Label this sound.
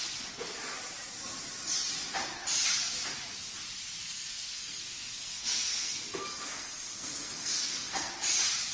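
packing machine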